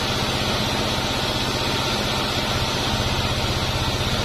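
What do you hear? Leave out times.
Band sawmill running steadily while its blade rips a durian log lengthwise: a constant machine drone with a faint high whine over it.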